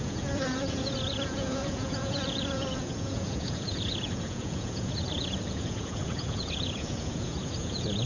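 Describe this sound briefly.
Steady high-pitched drone of insects.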